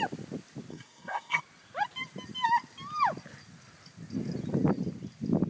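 Yorkshire terriers yapping and yelping in short, high, rising-and-falling cries, several in quick succession, during play. Near the end comes a run of low, rough grunting sounds.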